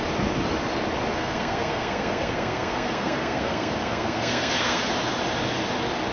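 SEPTA Silverliner V electric commuter train running steadily on the rails as it pulls out of the station, with a higher hiss joining about two-thirds of the way through.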